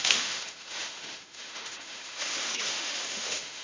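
Plastic poly mailer bag crinkling and rustling as it is opened and the contents are pulled out, with a sharp loud crackle just after the start.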